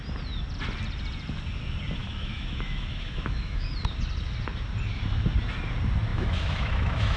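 Outdoor walking ambience: birds chirping and trilling, with scattered footsteps or taps over a low, steady rumble that swells with a hiss near the end.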